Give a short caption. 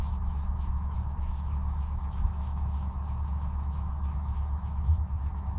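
Insects trilling in one steady high-pitched tone, over a low steady rumble.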